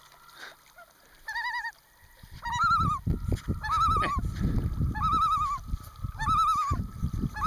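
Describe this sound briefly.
Common loon giving its quavering tremolo call over and over, the agitated alarm call of a disturbed loon.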